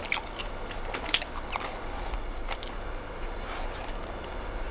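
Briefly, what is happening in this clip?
Eating at a table: small clicks, knocks and scrapes of a knife and dishes.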